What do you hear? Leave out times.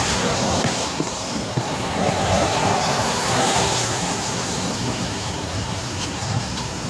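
Outdoor street ambience.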